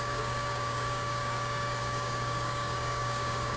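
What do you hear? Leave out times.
Steady low electrical hum with an even hiss and a couple of thin, steady whining tones above it, unchanging throughout: the background noise of the recording setup, with no other sound.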